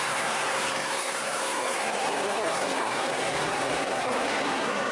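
Two drag cars' engines at full throttle racing down the strip, their pitch climbing as they accelerate. The sound starts suddenly and stays loud throughout.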